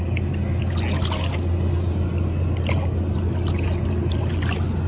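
Shallow river water trickling and splashing in small bursts as a flathead catfish is released and swims off, over a steady low hum.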